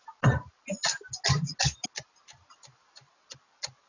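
Chef's knife chopping kale and collard stalks on a cutting board: four sharper strikes in the first two seconds, then a run of lighter, quicker taps.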